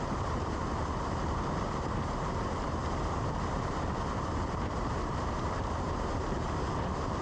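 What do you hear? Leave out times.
Cessna 172's piston engine and propeller running steadily in flight, a constant low drone with an even rush of noise over it.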